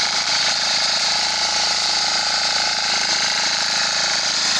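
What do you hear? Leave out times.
Small engine of a walk-behind power reaper running steadily while the machine cuts standing crop, with a few abrupt shifts in level.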